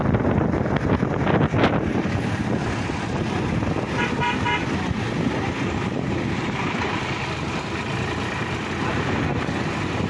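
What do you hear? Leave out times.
Sonalika DI-50 RX tractor's diesel engine running steadily while driving, heard from on board.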